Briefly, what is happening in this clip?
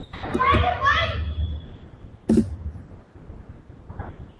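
Keystrokes on a computer keyboard.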